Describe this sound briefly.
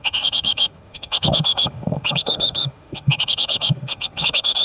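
Japanese tit nestlings calling inside the nest box.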